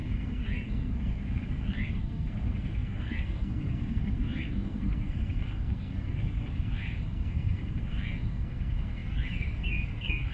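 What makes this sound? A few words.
bird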